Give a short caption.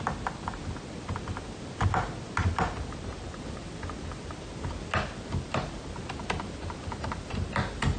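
Mechanical keyboard's large stabilized keys being pressed one at a time, a dozen or so sharp clacks at an uneven pace, some in quick pairs. The stabilizers have just been lubed with dielectric grease around the wire to stop them rattling.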